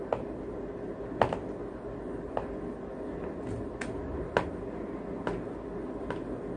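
Knife cutting through a soft bread-and-banana pudding, with a handful of sharp, irregular clicks as the blade meets the plate beneath, over a low steady hum.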